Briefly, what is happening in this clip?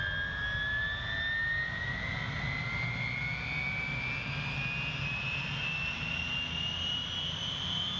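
Kaman K-MAX helicopter's Honeywell T53 turboshaft engine spooling up during startup: a whine that climbs steadily in pitch throughout, over a low rumble, as the intermeshing rotors begin turning.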